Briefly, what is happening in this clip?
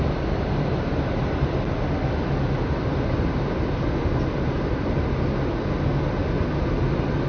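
Steady cabin noise of a jet airliner in flight: an even, unbroken rush of engine and airflow noise heard from inside the passenger cabin.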